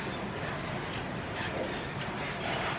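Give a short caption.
Freight train of double-deck car-carrier wagons rolling past: a steady rumble of steel wheels on the rails.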